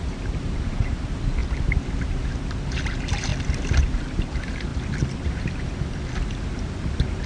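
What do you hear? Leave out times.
Small choppy waves lapping and splashing against a kayak's hull under a steady low rumble.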